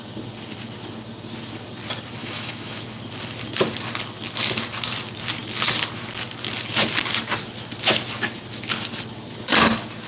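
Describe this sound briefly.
Chef's knife chopping mustard greens on a bamboo cutting board.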